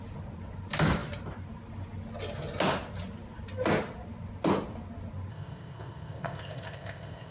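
Plastic door trim panel of a 2004 Mitsubishi Galant being pushed and knocked into place on the door, its retaining clips seating: five sharp knocks over about five seconds, the loudest about two and a half seconds in.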